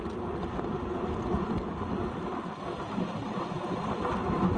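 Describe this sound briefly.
Wind rushing and road rumble picked up by a handlebar-mounted camera on a road bike riding in a racing bunch, a steady noisy roar with rattling vibration.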